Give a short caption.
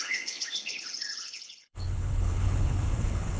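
A songbird singing: a run of short chirping phrases and a fast, high trill.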